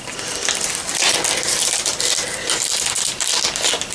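Tissue paper crinkling and rustling as a small item is unwrapped by hand, in irregular bursts starting about a second in.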